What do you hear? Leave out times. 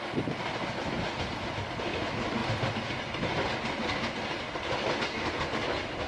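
Siemens Desiro ES1 'Lastochka' electric train, two coupled sets, pulling away and running steadily. Its wheels click over the rail joints and points.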